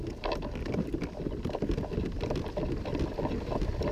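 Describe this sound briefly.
A Hobie Outback pedal kayak moving through calm water as it is pedalled around, with water washing at the hull and many small clicks and knocks. Wind rumbles on the microphone.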